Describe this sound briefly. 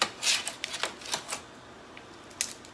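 Snow crab legs being cracked and snapped apart by hand: scattered sharp shell cracks and crackles.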